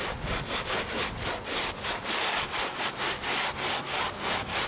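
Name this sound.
scrub brush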